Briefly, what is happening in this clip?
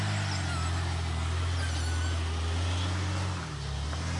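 Rock crawler's engine revving up and down as it climbs over rocks, the pitch rising and falling with the throttle.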